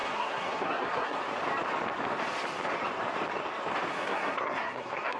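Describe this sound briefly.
Mechanical sheet-metal guillotine shear running with a steady rattle while a stainless steel sheet is slid across its bed.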